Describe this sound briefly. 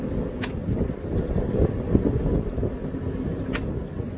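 Sailboat's inboard diesel engine running at low speed, a steady low rumble while manoeuvring into a slip.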